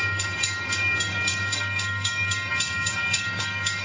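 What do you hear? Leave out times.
Railroad grade crossing bell ringing with rapid, even strikes over a low steady rumble.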